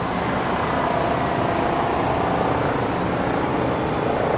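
Steady drone of jet aircraft on the airport ramp: an even roar with a faint whine held over it.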